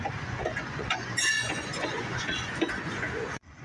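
Freight cars rolling past at close range: steady wheel-on-rail noise with clicks and clanks, and a brief metallic ringing about a third of the way in. Near the end it cuts off suddenly to a much quieter background.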